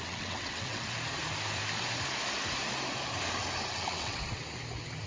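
Small waves lapping and washing up onto a sandy shore: a steady wash of water noise with a low rumble underneath.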